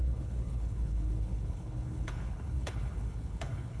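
The final chord of a grand piano dying away over a low steady room rumble, then three sharp clicks a little over half a second apart in the second half.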